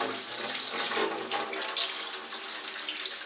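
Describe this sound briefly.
Kitchen tap running water over cooked noodles in a plastic colander and splashing into a stainless steel sink: the noodles being rinsed under the tap to stop them cooking.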